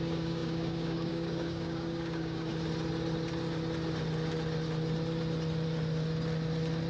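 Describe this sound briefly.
Compact tractor engine running at a steady, constant speed, powering a chestnut husking machine as it processes spiny chestnut burrs; a continuous hum over a noisy wash from the machine.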